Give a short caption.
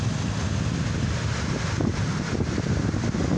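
Whitewater of a shallow, rocky river rapid rushing steadily.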